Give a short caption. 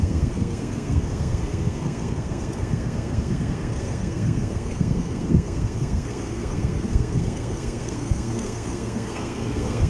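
Wind buffeting the microphone while riding along a street.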